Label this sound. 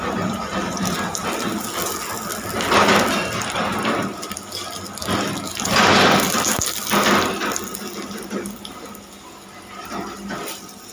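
frying oil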